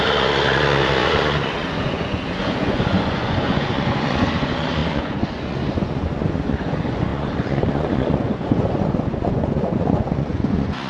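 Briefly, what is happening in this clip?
Diesel semi truck running as it hauls a loaded lowboy trailer, with road and wind noise.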